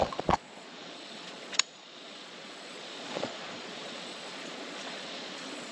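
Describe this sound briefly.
Handling of a fishing rod and baitcasting reel.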